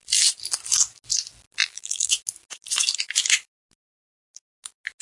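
Slime being squeezed and pressed by hand, giving soft clusters of small crackling pops and clicks for the first three or so seconds, then a couple of single clicks near the end.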